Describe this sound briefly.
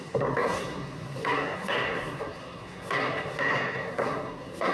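Chef's knife chopping vegetables on a wooden cutting board.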